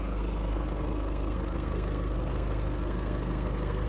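Diesel engine of a Ford 655C backhoe loader running steadily while its boom holds a grain bin aloft.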